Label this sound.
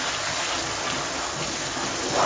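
frying food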